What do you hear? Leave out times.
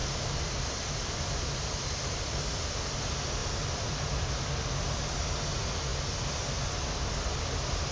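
Iwata spray gun with a platinum air cap spraying clear coat: a loud, steady hiss of compressed air atomising the paint, with a low steady rumble of the spray booth's airflow beneath.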